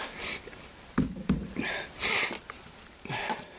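Handling noises as a drain tube is fitted into a boat's transom hole: two sharp clicks a little over half a second in, and several short hissy noises.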